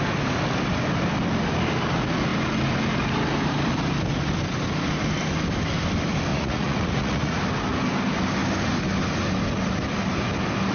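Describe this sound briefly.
Motorcycle riding in city traffic: a steady engine hum under a continuous rushing noise of wind and road. The level stays even throughout, with no sudden sounds.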